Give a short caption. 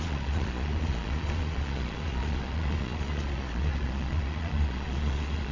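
Freight cars of a long Norfolk Southern train rolling past, a steady low rumble of steel wheels on rail with a few faint clicks.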